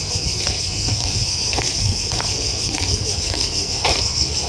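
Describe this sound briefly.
Steady high-pitched buzz of cicadas in the trees.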